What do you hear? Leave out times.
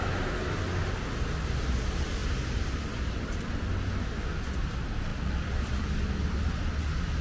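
Steady city street traffic: cars running and their tyres on a wet road, a continuous low rumble with an even hiss over it.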